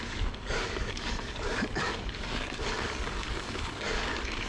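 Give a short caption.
Mountain bike rolling down a rough gravel and dirt trail: tyres crunching over loose stones, the bike rattling, and a steady low rumble.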